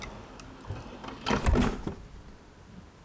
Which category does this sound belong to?
Sound effects > Human sounds and actions